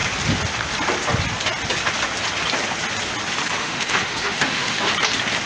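Heavy rain with small hail pelting down: a steady hiss dotted with many sharp ticks of hailstones striking.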